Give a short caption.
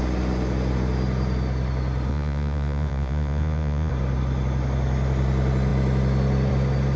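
Peterbilt 379 truck's diesel engine running steadily on the road, a low drone whose pitch and loudness shift a few times.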